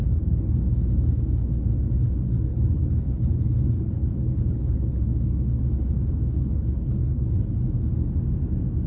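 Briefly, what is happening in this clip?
Cabin noise inside a Boeing 737-800 rolling along the runway: a steady low rumble from its CFM56 turbofan engines and the airframe, heard through the cabin.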